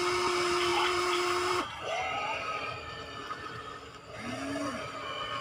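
Small electric gear motors of radio-controlled model excavators whining as the arms and tracks move: one steady whine for about two seconds, then shorter whines that rise and fall in pitch as the motors start and stop.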